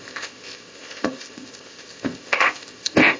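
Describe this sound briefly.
Sharp clicks, knocks and rustles of hands working thick insulated cable through a microwave-oven transformer core on a wooden workbench, fitting the heavy-cable winding that makes it a spot welder.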